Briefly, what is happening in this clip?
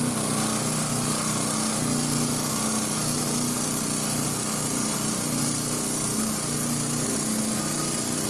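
Lortone TS-10 10-inch trim saw's water-cooled green crimped diamond blade cutting through soft lepidolite, a steady motor hum under a hissing cutting sound.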